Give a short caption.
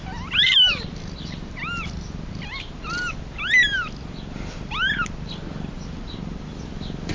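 A newborn kitten, about three days old, mewing in thin, high-pitched squeaks.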